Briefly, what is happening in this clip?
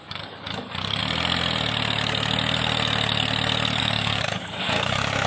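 A motor running steadily with a low, engine-like drone, driving a miniature tractor stuck in mud.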